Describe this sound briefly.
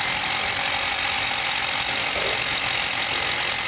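Hammer drill boring into concrete, running steadily.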